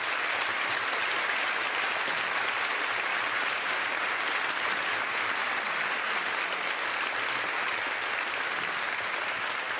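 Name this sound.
applause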